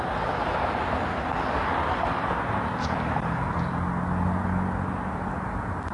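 Outdoor street traffic noise, with a passing vehicle's low engine hum growing in the middle and fading.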